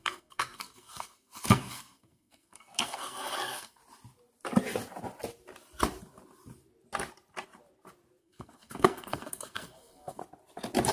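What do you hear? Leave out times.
Cardboard toy box being opened and handled.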